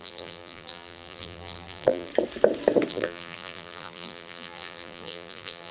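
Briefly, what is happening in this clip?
Onions frying in hot oil in an aluminium pot, sizzling steadily, while a wooden spatula stirs and scrapes against the pot with many small clicks.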